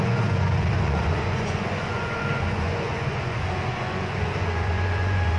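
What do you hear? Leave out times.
A pen writing on paper as letters are traced, over a steady low rumble of background noise.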